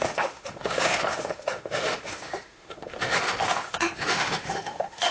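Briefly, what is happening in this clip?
Metallic clicks and scrapes from a Victorinox Swiss Champ pocket knife being worked against a wooden block.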